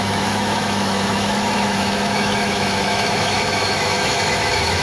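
Large diesel engine of a Fendt farm tractor running steadily under load as it pulls a weight-transfer sled.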